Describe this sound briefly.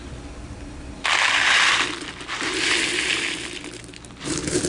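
Fingers squishing and poking sticky, sequin-filled slime in a glass bowl: many small irregular clicks and pops.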